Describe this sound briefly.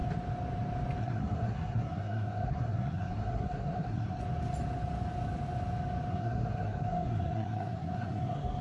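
TTC Bombardier T1 subway train running through a tunnel and slowing into a station.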